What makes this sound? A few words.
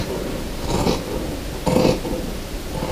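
scissors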